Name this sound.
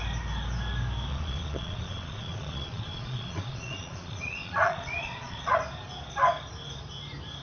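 dog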